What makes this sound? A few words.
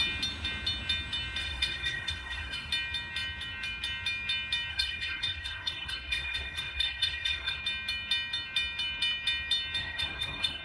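crossing bell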